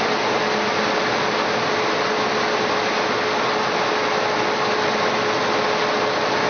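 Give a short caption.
Laser cutter running while it engraves a tile: a steady fan-like rush with a constant mid-pitched hum.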